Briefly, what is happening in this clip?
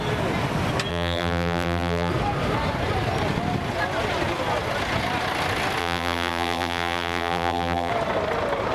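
Busy street din: traffic noise from motorcycles and other vehicles mixed with the voices of a crowd, loud and steady throughout.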